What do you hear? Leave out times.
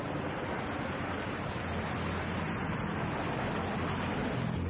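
Road traffic: motor vehicle engines running and passing close by, heard from a moving bicycle.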